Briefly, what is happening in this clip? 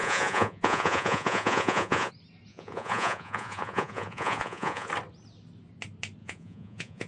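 Clear plastic blister packaging crinkling and crackling as action figures are pulled out of the tray by hand, in irregular bursts of sharp clicks and rustles.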